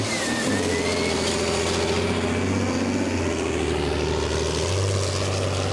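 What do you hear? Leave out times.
John Deere farm tractor's diesel engine working hard under load, pulling a weight-transfer sled in a tractor pull. The note holds steady.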